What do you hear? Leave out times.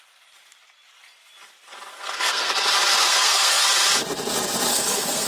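Burning matchsticks crackle faintly.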